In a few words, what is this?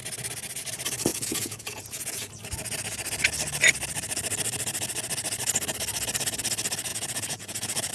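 wire brush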